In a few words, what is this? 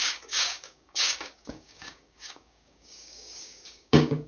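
spray bottle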